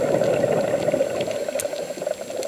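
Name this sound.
scuba bubbles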